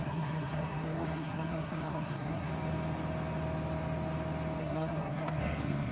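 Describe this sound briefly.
Diesel generator running steadily under load from a load bank.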